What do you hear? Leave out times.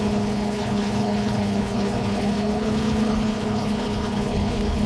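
Multirotor drone's motors and propellers heard from on board, a loud steady hum.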